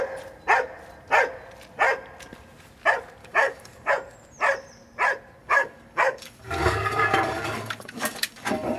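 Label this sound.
dog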